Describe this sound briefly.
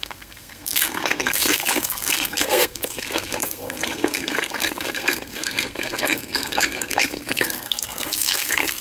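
Close-miked chewing and crunching of crispy battered fried fish and thick-cut fries: a dense run of crackly bites and chews.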